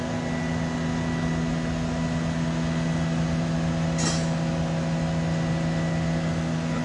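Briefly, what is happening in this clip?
Glassblowing studio equipment: the furnace and glory-hole burner blowers hum as a steady low drone of several constant tones, with a couple of faint clinks of tools.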